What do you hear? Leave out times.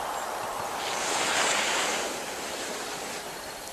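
Steady outdoor background noise with a few brief, louder rushes of noise.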